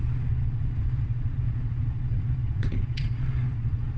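Sharp clicks of a computer keyboard and mouse: one right at the start as the typed command is entered, and two more close together about three seconds in. A steady low hum runs underneath.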